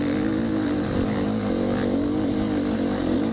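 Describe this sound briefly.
Dirt bike engine being ridden off-road, its pitch rising and falling over and over as the throttle is opened and closed.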